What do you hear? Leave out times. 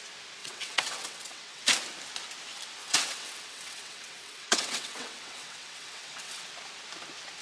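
A blade chopping through leafy undergrowth.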